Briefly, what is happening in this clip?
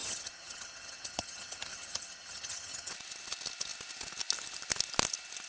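Thin balsa sheeting being pried and peeled off a model airplane's wooden fuselage with a hobby knife: a continuous run of small crackles and scratches with a few sharper snaps of the wood.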